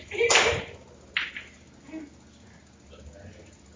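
A pool cue strikes the cue ball about half a second in, then a sharp click of ball hitting ball comes about a second later, followed by a few fainter clicks as the balls roll and touch.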